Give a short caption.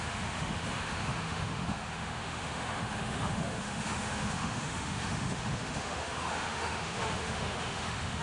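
Storm wind buffeting the microphone in a steady low rumble, over the rushing wash of floodwater.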